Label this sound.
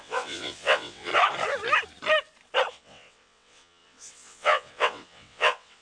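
dog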